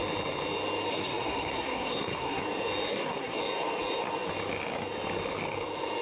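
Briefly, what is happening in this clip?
Electric hand mixer running steadily at one speed, a continuous motor whir as its twin beaters whip eggs and sugar into a light, fluffy batter.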